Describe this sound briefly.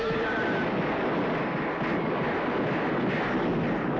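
A steady, dense roar of noise from a film excerpt's soundtrack.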